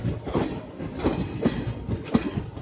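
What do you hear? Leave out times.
Passenger coach wheels of an Indian Railways express knocking over rail joints and points at slow speed, heard from aboard the train.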